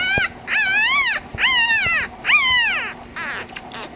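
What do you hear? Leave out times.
Newborn puppy squealing while being bottle-fed.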